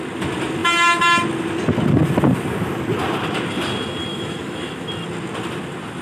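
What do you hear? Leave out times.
Steady road and engine noise of a moving bus.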